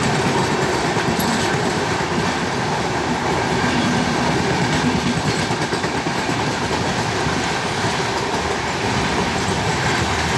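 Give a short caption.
Two express trains running at speed side by side on parallel tracks, heard from a coach doorway: a steady, loud rumble of wheels on rail, with the clickety-clack of wheels passing over rail joints.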